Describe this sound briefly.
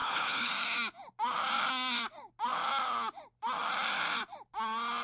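Baby crying hard.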